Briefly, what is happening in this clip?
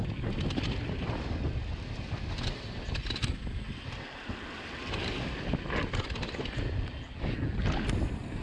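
Wind buffeting the microphone of a GoPro HERO7 Black on a mountain bike descending a trail, mixed with the rumble of tyres on dirt and wooden boardwalk and the rattle of the bike, with sharp knocks here and there.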